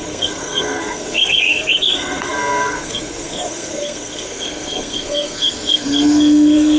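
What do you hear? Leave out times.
Animal calls.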